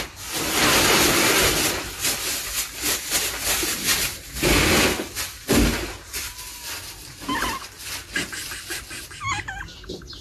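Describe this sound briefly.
A cat right at the microphone: irregular rustling and breathy noises.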